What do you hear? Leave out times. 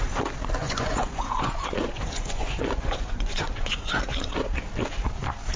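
Close-miked crunching and chewing of matcha-powder-coated ice, a dense run of irregular crisp crackles and crunches.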